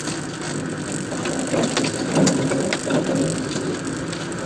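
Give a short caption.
Land Rover Defender driving slowly over rough off-road ground, heard from inside the cab: the engine runs at low revs under a constant clatter and rattle of the body and fittings.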